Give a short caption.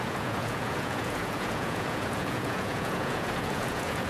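Small hail falling steadily on a concrete patio, lawn and gas grill: a dense, even patter with no let-up.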